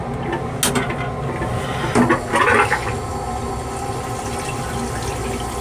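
Rail car toilet flushing: a short rushing gush of blue flush fluid into a stainless steel bowl about one and a half seconds in, after a sharp clack about half a second in as the seat is flipped up. A steady hum from the rail car runs underneath.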